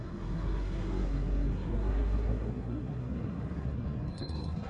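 Road traffic noise with a steady low engine rumble from vehicles, and a brief high-pitched tone about four seconds in.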